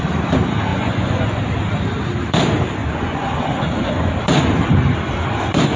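Hammer blows on the bonnet of a Manitou backhoe loader: sharp single knocks about two seconds apart, a light one about half a second in and three hard ones after it, the last at the very end, over steady background traffic noise.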